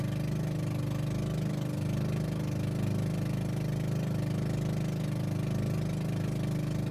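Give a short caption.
A small boat's engine running at a steady speed, a loud, even low hum that does not change.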